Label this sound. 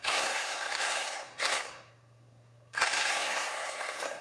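RC tank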